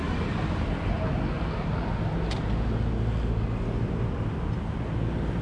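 Street traffic noise: a steady low rumble of vehicles on the road, with a single sharp click about two and a half seconds in.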